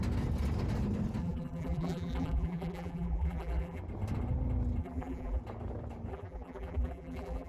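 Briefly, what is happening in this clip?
A vehicle's engine and road rumble, heard from inside the cab while driving.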